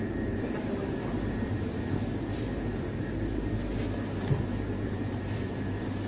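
Steady low rumble and hum with a faint, steady high whine, and one short knock a little over four seconds in.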